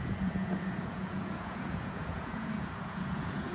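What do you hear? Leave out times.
Road traffic.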